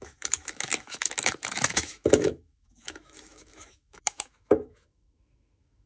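Plastic wrapper of an ice-cream bar being torn open and crinkled: a dense run of tearing and rustling for about two seconds, then a few sharp crinkles, ending about five seconds in.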